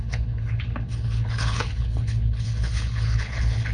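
Paper rustling as a small card is handled and slid into a fabric envelope: faint, scattered scrapes over a steady low room hum.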